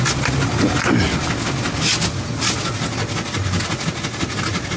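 Sharp clicks and scrapes of a thin blade and hand tools working the edge of a truck radiator's top tank and header, mostly in the first three seconds, over a low steady background hum.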